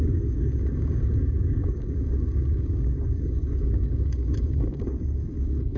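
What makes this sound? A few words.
bicycle riding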